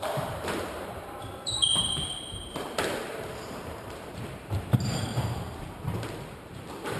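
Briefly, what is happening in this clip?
Squash rally.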